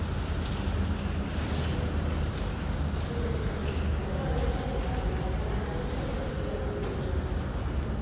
Big hall ambience - some voices, coughing, and keys opening a door